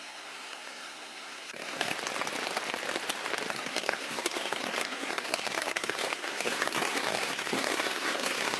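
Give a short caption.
Rain falling, a dense pattering of drops.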